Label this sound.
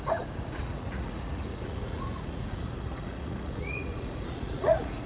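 rubbing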